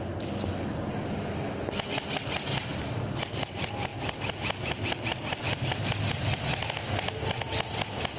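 Airsoft gunfire: a long run of rapid single shots, about four a second, starting about two seconds in, over a steady low hum.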